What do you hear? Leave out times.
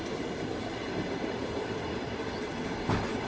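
Passenger train running along the track, a steady rumble with wheels clacking over rail joints.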